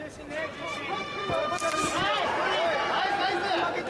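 Voices shouting around a kickboxing ring, with a single sharp smack a little under two seconds in, a strike landing.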